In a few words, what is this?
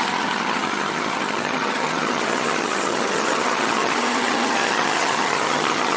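vehicle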